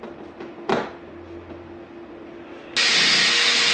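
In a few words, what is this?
drill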